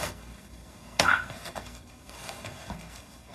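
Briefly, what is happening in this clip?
A Bengal cat clawing and biting toilet paper rolls on a wall holder: bursts of paper tearing and rustling, with a few short squeaks among them.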